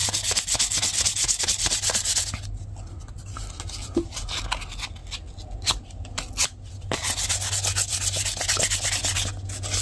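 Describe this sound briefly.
400-grit sandpaper rubbed back and forth by hand over wooden knife scales in quick strokes, a final smoothing pass.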